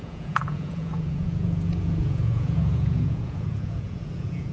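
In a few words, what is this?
vehicle engine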